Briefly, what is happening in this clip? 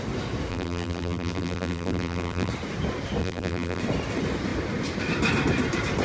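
Freight train of bogie oil tank wagons rolling past at close range: a steady rumble of steel wheels on rail.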